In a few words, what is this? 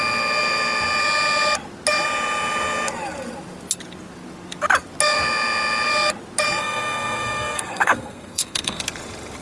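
drill press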